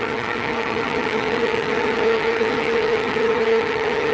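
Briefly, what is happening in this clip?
Loud, steady machinery hum with one strong constant tone above a hiss.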